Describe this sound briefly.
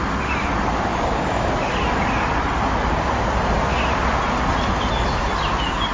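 Birds chirping over a steady high drone of insects.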